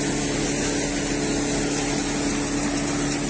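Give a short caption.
Multi-crop thresher running steadily as paddy is fed into it: a loud, continuous mechanical drone with a constant hum.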